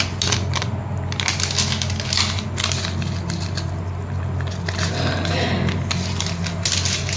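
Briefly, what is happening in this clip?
Plastic sauce sachet and spice packet crinkling as they are squeezed and shaken over a pot of noodles: short, scattered crinkles.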